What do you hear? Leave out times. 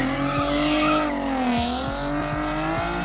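A car engine held at high revs with the tires squealing, the pitch wavering up and down without letting off.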